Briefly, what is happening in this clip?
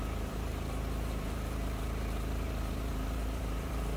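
Small engine of a Mokai motorized kayak running under way.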